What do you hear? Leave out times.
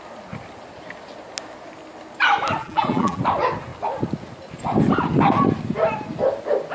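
Dogs barking and yipping during rough play, in repeated clusters of short calls with pauses between them.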